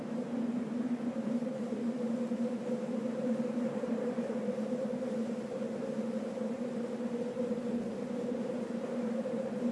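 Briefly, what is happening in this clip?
A steady low droning hum over a hiss, holding two tones.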